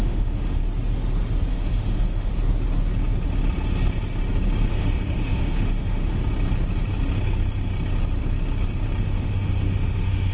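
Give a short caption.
Cessna 172's piston engine and propeller running steadily at reduced power on final approach and flare, heard from inside the cockpit.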